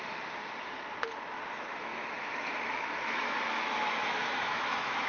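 A vehicle passing, its noise swelling over the second half, with one sharp click a little under one and a half seconds in.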